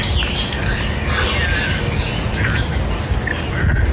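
Outdoor ambience: a steady, high-pitched insect drone, with a few faint bird chirps and low wind rumble on the microphone.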